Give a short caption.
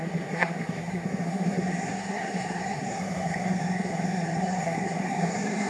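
Motor scooter's small engine running steadily as it rides up the street.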